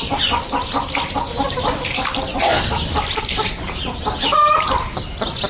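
Hands squeezing and kneading sliced beef in a liquid marinade in a plastic bowl, making irregular wet squelches and squishes. A short bird call comes in the background near the end.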